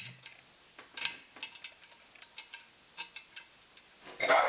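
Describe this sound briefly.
Small brass blowtorch parts clicking and tapping against each other as they are handled and fitted back together.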